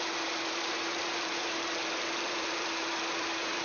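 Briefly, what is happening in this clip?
ISEKI Japan-series rice combine harvester running close by while cutting rice, its engine, cutter and threshing mechanism making a loud, steady mechanical din.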